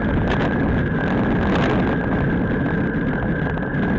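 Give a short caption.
Steady wind and road noise on a camera microphone mounted on a road bike's front fork, riding at speed: loud rushing and rumbling from air and tyre on tarmac, with a thin steady whine running through it and a few faint clicks.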